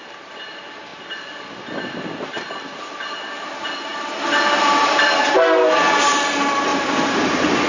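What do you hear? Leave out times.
Air horn of a CSX GE ES44AC diesel locomotive sounding a chord as it approaches at the head of a freight train, growing louder.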